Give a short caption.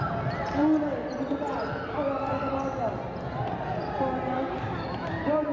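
A basketball bouncing on a hardwood court during play, under the steady overlapping chatter and calls of spectators and players.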